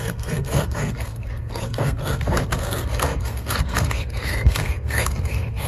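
A thin fillet knife scraping and slicing through a flathead catfish's flesh along the backbone, in short, irregular strokes as the fillet is worked free.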